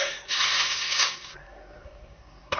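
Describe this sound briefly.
Steel cookware being handled: short clatters and a longer scrape of steel pans and lids on a kitchen counter and gas hob.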